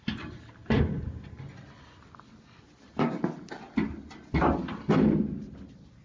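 Sheet-metal clunks and rattles as the hood latch of a 1971 Chevy C10 pickup is worked and the hood is pulled up and swung open. About half a dozen sharp knocks each ring briefly, the loudest a little past four and a half seconds in.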